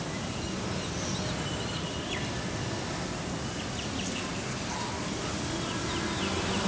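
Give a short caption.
Outdoor ambience: a steady background hiss and hum with scattered short, high bird-like chirps.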